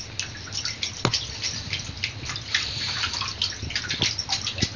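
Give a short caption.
A Bengal cat pawing at shallow water in a bathroom sink: a quick, irregular run of splashes and drips with a few sharp smacks of the paw on the water.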